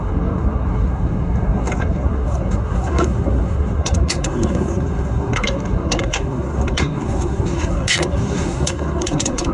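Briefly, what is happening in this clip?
Scattered metallic clicks and clinks from hand tools and the belt tensioner as a serpentine belt is worked onto a diesel truck engine's pulleys, over a steady low drone with a faint steady tone.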